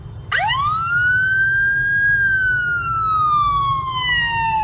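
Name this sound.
siren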